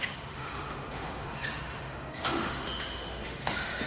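Badminton rally: several sharp racket hits on the shuttlecock, the loudest about two and a half and three and a half seconds in, with short high squeaks of shoes on the court.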